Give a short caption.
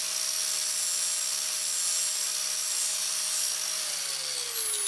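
Angle grinder with a flap disc grinding metal off the CT70 chain guard's edge to clear the Lifan stator cover, running at a steady pitch.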